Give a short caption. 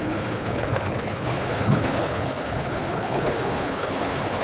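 Roco HO-scale model train, an NS 1100 electric locomotive hauling coaches, running along the layout track with a steady rolling hum and frequent sharp clicks from the wheels on the rails.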